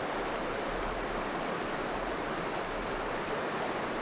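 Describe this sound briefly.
Mountain stream rushing steadily.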